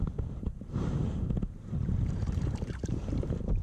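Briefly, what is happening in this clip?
Wind buffeting the microphone, with a hooked bass splashing at the surface beside the kayak and a few sharp knocks as the rod and landing net are handled.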